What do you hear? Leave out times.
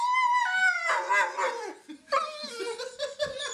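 Young brindle dog howling and whining.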